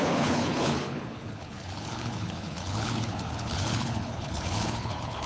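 Monster truck engine running with a steady low rumble, dipping in loudness about one and a half seconds in and then rising again.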